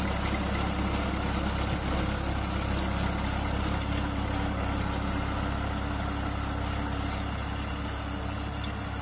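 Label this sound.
tractor engine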